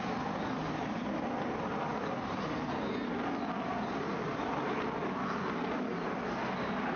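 Jet aircraft flying high overhead: a steady, even engine noise without breaks.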